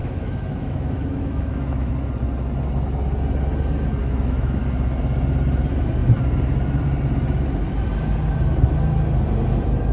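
Fendt 939 Vario tractor's diesel engine idling steadily, getting a little louder partway through. Two short sharp knocks come in the second half.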